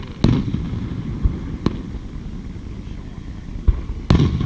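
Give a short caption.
Aerial fireworks shells bursting.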